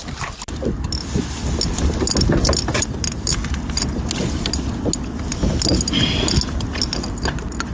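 Light clicks, knocks and rattles of hands working the lid of a live-bait bucket and the gear around it, over a steady low rumble.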